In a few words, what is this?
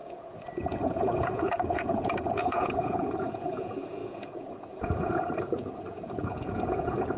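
water bubbles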